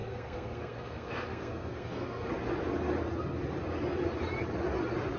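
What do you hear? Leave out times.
Beijing Subway Line 1 train running, heard from inside the car.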